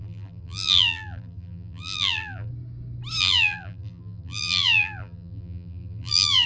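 Young tabby kitten meowing over and over, short high-pitched calls about every second and a quarter, each one falling in pitch.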